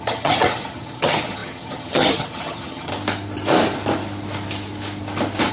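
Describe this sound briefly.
Plastic packaging and tape on a thick bubble-wrapped parcel crinkling and tearing as it is pulled open by hand: a series of short, sharp crackles.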